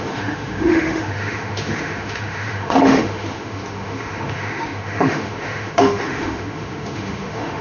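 Wooden spatula stirring a thick soybean and potato curry in a nonstick pan, with a few scattered scrapes and knocks against the pan.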